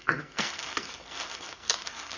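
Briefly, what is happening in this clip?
Paper taco wrappers crinkling as a wrapped taco is picked from the pile.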